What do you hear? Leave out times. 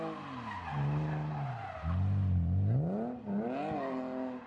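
BMW straight-six car engine revving hard under load, its pitch climbing and falling repeatedly, with a few sharp drops and climbs as the throttle is lifted and reapplied.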